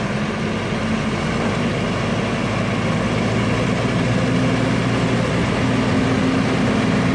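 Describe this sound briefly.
Caterpillar 3306 inline-six turbo diesel of a crane truck running steadily.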